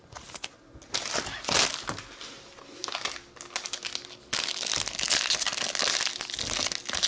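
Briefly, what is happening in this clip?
Foil trading-card pack wrapper crinkling as it is handled and torn open by hand. A few scattered rustles with one sharp crackle come first.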